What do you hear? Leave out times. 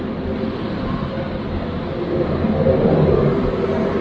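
Road and engine rumble heard from inside a moving car in traffic.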